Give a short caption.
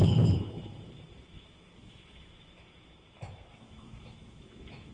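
Thunder in a rainstorm.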